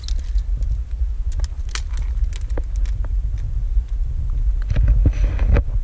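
Wind buffeting the camera's microphone as a loud, steady low rumble, with scattered clicks and crackles and a brief hiss about four and a half seconds in.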